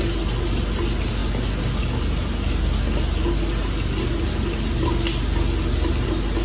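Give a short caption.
Water running steadily from a tap into a sink over a constant low hum.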